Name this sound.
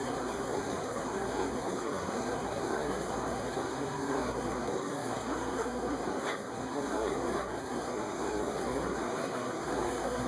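background noise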